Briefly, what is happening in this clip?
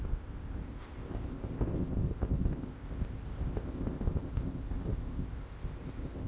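Street traffic of motorbikes and cars passing on a road below, with wind buffeting the microphone as a steady low rumble.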